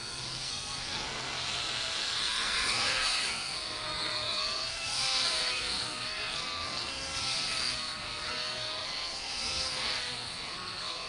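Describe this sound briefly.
Small electric motor and propeller of a HobbyZone Champ RC plane whining in flight, the pitch sweeping up and down as the plane changes throttle and passes overhead.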